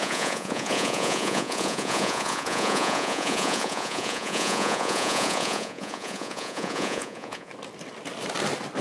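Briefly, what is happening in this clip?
Packing paper being crumpled and rummaged through by hand, a dense crinkling.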